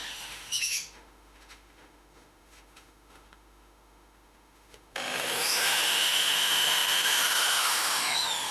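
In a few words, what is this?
cordless drill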